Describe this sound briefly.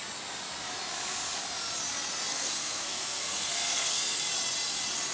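Skyartec Mosquito electric RC helicopter in flight.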